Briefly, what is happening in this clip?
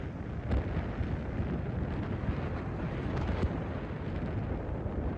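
Heavy wind buffeting the microphone aboard a moving boat: a loud, steady rush of noise with a few sharper thumps.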